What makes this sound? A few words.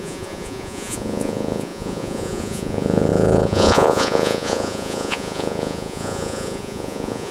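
cat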